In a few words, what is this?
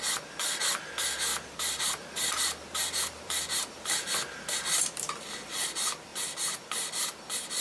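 sanding stick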